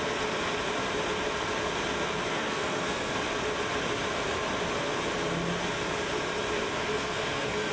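Steady machinery noise: a constant hiss with a steady hum, unchanging in level.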